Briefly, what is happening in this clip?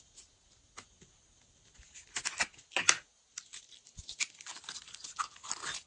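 Hands stretching, squeezing and folding slime: irregular sticky clicks and crackles as it pulls apart and presses together, coming in bursts with quieter stretches between.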